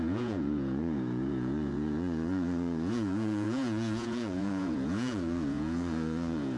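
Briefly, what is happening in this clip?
Enduro motorcycle engine revving up and down while being ridden off-road.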